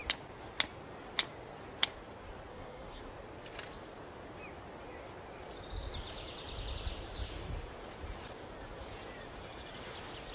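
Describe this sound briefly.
Flint struck against a steel fire striker to throw sparks onto amadou tinder.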